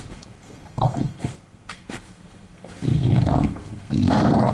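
English bulldog growling in play: a short growl about a second in, then two longer growls near the end, the last the loudest.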